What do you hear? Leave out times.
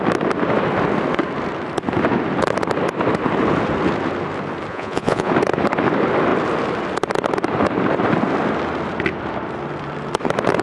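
Large aerial fireworks display.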